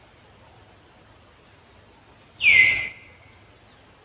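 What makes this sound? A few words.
birds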